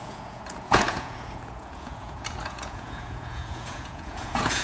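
Furniture being moved: a sharp knock about a second in, and a duller thump near the end.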